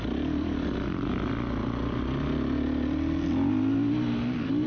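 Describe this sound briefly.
Dirt bike engine running as the bike is ridden, its note rising and falling with the throttle.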